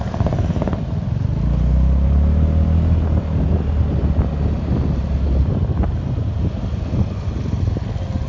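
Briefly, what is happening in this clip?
Motorcycle riding along a rough, potholed road, heard from the moving bike, with wind rumbling on the microphone and other motorcycles running around it.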